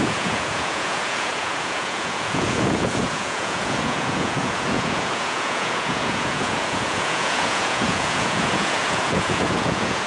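Small ocean waves breaking and washing onto the shore, a steady surf wash, with wind rumbling on the microphone now and then.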